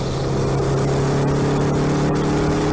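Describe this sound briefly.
Turbocharged Mk1 Mazda MX-5 four-cylinder engine running, heard close up in the engine bay.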